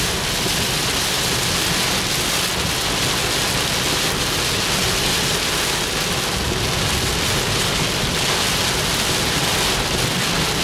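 Heavy rain pouring onto the windshield and roof of a moving car, heard from inside the cabin as a steady, even rush of noise.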